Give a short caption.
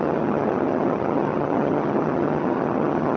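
Steady, unbroken rushing of fast river current tumbling over and below a low dam.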